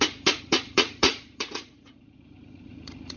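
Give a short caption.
Metal parts of a hand-built RC axle clicking as nuts and bolts are fitted to the hub flange, in two quick runs of sharp, evenly spaced clicks.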